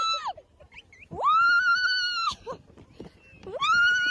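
A woman screaming on the way down a tall slide: long high squeals, one trailing off at the start, then two more about a second long each, every one rising, held and falling away.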